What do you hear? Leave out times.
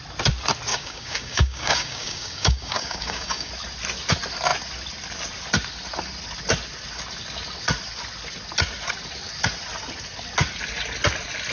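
Water trickling and splashing.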